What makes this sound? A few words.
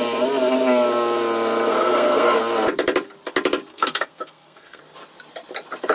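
reciprocating saw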